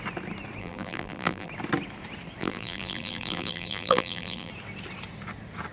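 Plastic clicks and knocks of a 1-gallon pump-up sprayer's pressure cap being screwed down. Midway, a bird chirps a quick run of repeated high notes in the background.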